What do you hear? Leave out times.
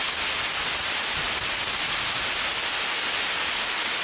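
Steady rain falling on a concrete patio and lawn, an even hiss with no break.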